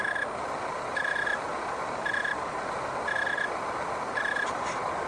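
A tree cricket chirping: even, high-pitched chirps about once a second, each lasting about a third of a second.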